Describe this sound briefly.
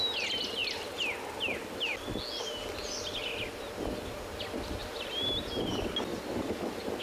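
Several birds calling outdoors: repeated runs of quick, high, downward-slurred chirps, with other short whistled notes between them.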